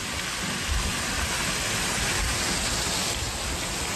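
Steady hiss of water spraying from a garden fountain jet, louder in the middle and dropping off suddenly about three seconds in, with a low rumble underneath.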